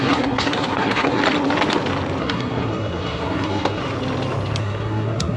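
E-bike riding along a rough dirt trail: a motor whine that wavers in pitch and fades out a little past halfway, over a steady rumble of the tyres, with frequent clicks and rattles from the ground and the bike.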